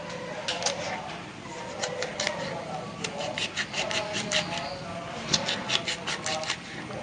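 Knife slicing through red chillies held in the hand: irregular runs of quick, crisp cuts.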